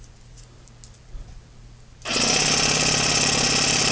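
A reciprocating saw (Sawzall) driving a ball pump starts up suddenly about two seconds in and runs steadily with a fast, even rhythm.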